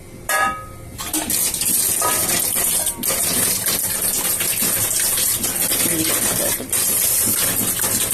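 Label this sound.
dog bowl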